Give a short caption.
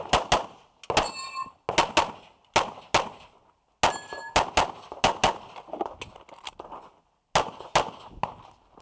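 Rapid handgun fire close to the microphone, about twenty shots, mostly in quick pairs with short pauses between strings, during a practical-shooting stage run. A few hits on steel plate targets ring out briefly after the shot.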